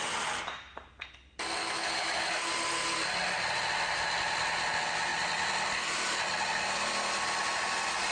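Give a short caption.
Bosch cordless jigsaw cutting through plywood, the motor and blade running steadily.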